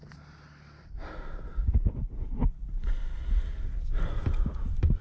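An angler groans and breathes hard while straining against a heavy fish on a rod and reel. The groan falls in pitch at the start. From about a second in, heavy breaths and gasps come over a low rumble with repeated knocks.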